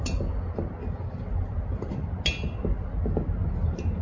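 Small metal-on-metal clinks from a washer, valve spring retainer and split valve keepers being worked into place on a small engine's cylinder head: a sharp clink just after the start, a louder ringing one about halfway through, and a faint one near the end, over a low steady hum.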